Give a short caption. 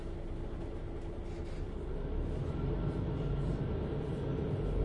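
MAN Lion's City NL323 city bus's diesel engine running at idle.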